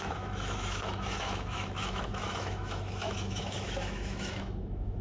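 WPL C24 1:16 four-wheel-drive RC crawler truck running on its electric motor and plastic drivetrain and ramming a pile of plastic action figures, which clatter. Two sharp knocks stand out, about a second in and about three seconds in, and the running fades out near the end.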